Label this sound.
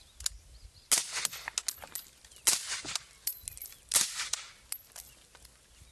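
suppressed rifle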